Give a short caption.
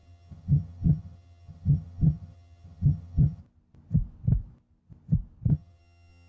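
Recorded heartbeat sound.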